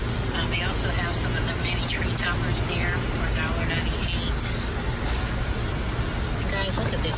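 Store ambience: a steady low rumble with indistinct voices of other people in the background.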